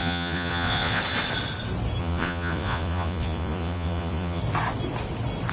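Outdoor ambience: a steady high-pitched insect drone, with a few short chirps or clicks in the second half.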